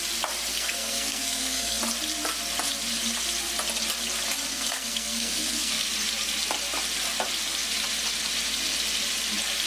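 Hot oil sizzling steadily in a wok as shredded banana heart is pushed off a metal tray into the sautéed garlic, onion and tomato. Frequent sharp clicks and scrapes of a metal spatula against the tray and pan run through it.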